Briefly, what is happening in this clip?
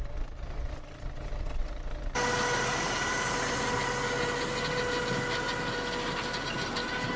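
Potato windrower working a row: a steady engine drone with the rattle of its chain conveyor and the clatter of soil, rocks and potatoes.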